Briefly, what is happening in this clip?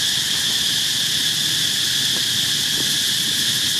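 A steady chorus of insects: a continuous high-pitched drone that holds its level without a break.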